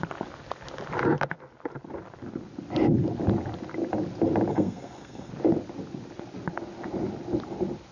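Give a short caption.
Muffled underwater sloshing and irregular knocks picked up by a camera held underwater beside a canoe while a hooked walleye is played on the line.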